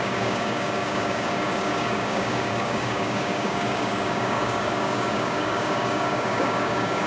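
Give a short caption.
Aquarium pumps and filtration running steadily: a continuous hum with several steady tones over a wash of water noise.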